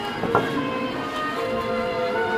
National Museum, last visit
last day of the exhibitions in the old building of the national museum before 5 years of closing due to the general reconstruction